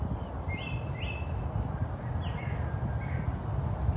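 Outdoor ambience: several short, falling bird chirps over a steady low background rumble.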